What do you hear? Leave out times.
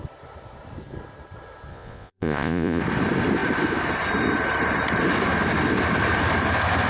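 Three ST40s diesel locomotives working in multiple pass close by, hauling a train of empty broad-gauge coal wagons: a deep engine drone with the clatter and rumble of the wagons.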